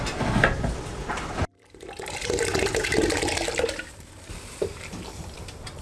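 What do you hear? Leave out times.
Canned chopped tomatoes poured from the can into a stainless steel pot of browned mince.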